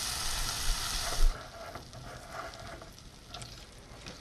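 Silicone spatula stirring cherry juice into sugar and cornstarch in a glass bowl, with faint scrapes and taps against the glass. A steady hiss in the first second and a half cuts off suddenly.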